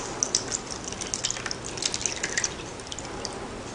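Vinegar and hydrogen peroxide mix poured from a glass measuring jug into a plastic tub of salt: a faint trickle of small splashes and drips that dies away about three and a half seconds in.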